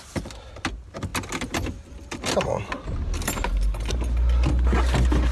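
Keys jangling and clicking, with small handling knocks inside a car. A low steady car-engine rumble comes in about three and a half seconds in.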